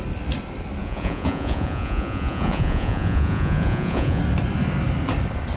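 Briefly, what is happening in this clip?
Steam-hauled passenger coaches rolling slowly past, a low rumble with the wheels clicking over the rail joints now and then.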